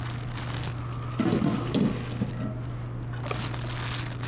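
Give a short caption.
Thin plastic disposable gloves rustling as hands scatter shredded cheese and lay pepperoni on a pizza base, over a steady low hum.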